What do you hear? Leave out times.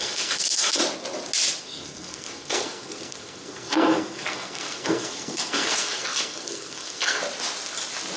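Cumin and red chillies sizzling in oil in a steel kadhai over a wood fire, a tadka for kadhi being cooked. Several sharp cracks and knocks come through the sizzle: firewood sticks being broken, and a steel ladle stirring against the pan.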